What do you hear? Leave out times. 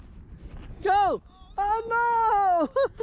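Wind rumbling on the camera microphone.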